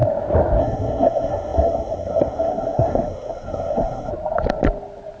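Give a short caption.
Sea water splashing against a camera as it breaks the surface and goes under.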